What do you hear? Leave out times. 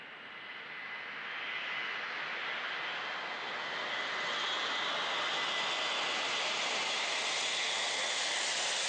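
Airbus A400M Atlas's four turboprop engines and propellers droning, growing louder as it comes in low.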